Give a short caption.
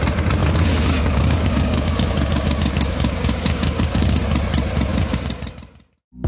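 Engine sound for a miniature toy tractor pulling a loaded trolley: a steady low drone with a fast, even rattle, like a small engine running.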